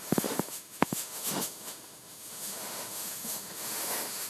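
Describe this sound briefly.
Straw bedding and cloth rustling as animals shift about.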